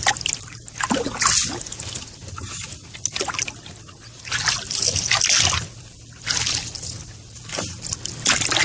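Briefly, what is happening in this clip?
Canoe paddling on calm water: a paddle dipping and pulling.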